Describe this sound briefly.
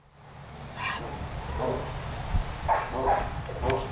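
A dog barking: a run of several short barks, over a steady low rumble.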